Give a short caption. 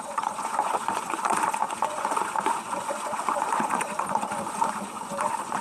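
Water rushing and splashing along the hull of a Ridas 26 keelboat sailing heeled over.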